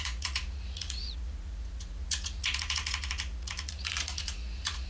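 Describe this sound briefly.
Computer keyboard typing in several quick bursts of keystrokes with short pauses between them, over a faint steady low hum.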